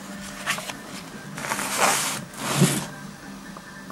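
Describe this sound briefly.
A Moleskine notebook handled over a wooden tabletop: short rustles and scrapes of its cover and pages.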